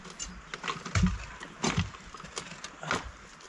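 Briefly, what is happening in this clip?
Irregular sharp knocks and cracks of wood, about a dozen strokes at uneven spacing.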